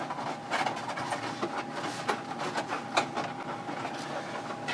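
A cardboard gift box being handled and worked open on a table: irregular clicks, knocks and rustling, with a faint steady tone behind.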